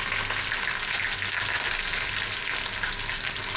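Chopped onion and green chilli frying in hot oil in a wok, with garlic and whole coriander seeds, for a tadka. It makes a steady sizzling hiss dotted with small crackles.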